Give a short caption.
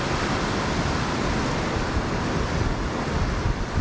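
Surf washing up the beach with wind buffeting the microphone, a steady rushing hiss with gusty low rumble.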